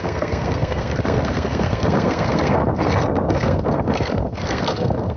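Heavy, gusting wind noise on the microphone at the bow of a boat running fast through choppy sea, with the rush of water along the hull underneath.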